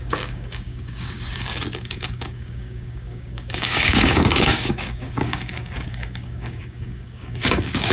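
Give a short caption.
Paper and packaging rustling and crinkling in irregular bursts as a folded paper user manual is handled and unfolded.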